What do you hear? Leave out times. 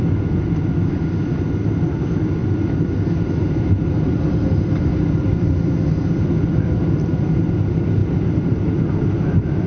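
Airliner cabin noise during landing: a steady, loud rumble of engines and airflow as the plane touches down and rolls along the runway.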